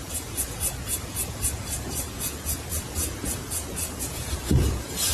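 Paintbrush dry-brushing paint onto a ceramic turkey: faint, quick scratchy back-and-forth strokes, about four a second. A soft knock about four and a half seconds in.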